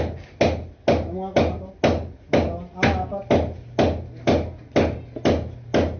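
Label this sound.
hammer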